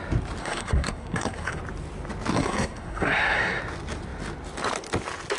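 Gloved fingers pressing into and breaking a crust of ice with snow frozen inside it on a car's window: scattered crunches and crackles, a longer crunch about three seconds in, and a quick run of sharp cracks near the end.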